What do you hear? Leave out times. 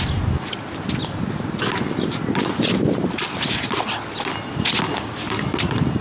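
Basketball being dribbled on an outdoor hard court.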